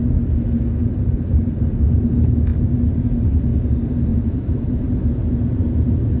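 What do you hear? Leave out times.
Steady low engine and road rumble heard inside a moving car's cabin.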